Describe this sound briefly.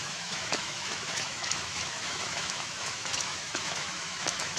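Steady rain falling, with many single drops ticking sharply on nearby surfaces.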